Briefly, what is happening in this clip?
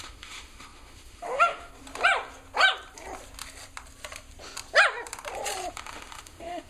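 Cavalier King Charles spaniel puppies yipping and barking in play.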